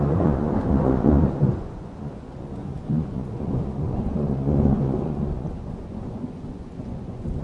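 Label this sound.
handling noise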